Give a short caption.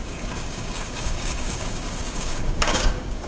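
Small brush scrubbing a wet iPhone 6 logic board, a fast, faint scratchy rustle.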